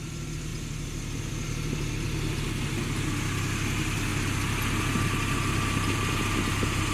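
An 80s station wagon's engine running as the car drives slowly toward the listener, a steady low hum that grows gradually louder as it approaches.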